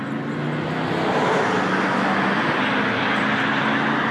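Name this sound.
vehicle engine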